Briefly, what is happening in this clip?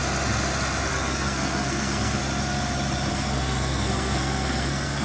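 Kubota M6040 tractor's four-cylinder diesel engine running steadily under load as it pulls a rotary tiller through wet paddy mud.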